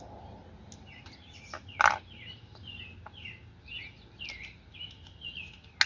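Small birds chirping over and over in quick short calls, with two sharp clicks, one about one and a half seconds in and one near the end, as an inline fuse holder on a red power cable is handled.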